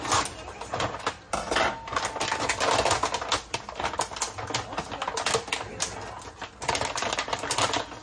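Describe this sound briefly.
Plastic bag of raw chicken crinkling and crackling as it is handled and pulled open, in irregular clusters of sharp crackles.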